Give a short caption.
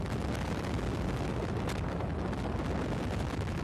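Wind rushing over the microphone on a moving motorcycle, steady and loud with irregular gusts, with the motorcycle's engine running underneath at road speed.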